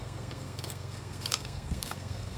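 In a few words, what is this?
knife carving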